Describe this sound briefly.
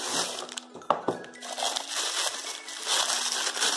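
Plastic packaging crinkling and rustling as a pan in a clear plastic bag is pulled from its cardboard box and handled, with dense crackling and small sharp clicks throughout.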